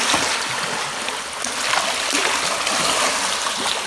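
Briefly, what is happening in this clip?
Swift, high-running creek water rushing past a kayak.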